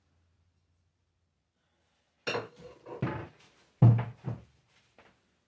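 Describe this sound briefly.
Dishes and tableware being handled and set down: a quick run of clinks and rattles.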